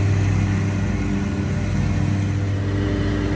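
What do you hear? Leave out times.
Red stand-on commercial mower's engine running steadily with a low hum, growing louder as the mower drives up close.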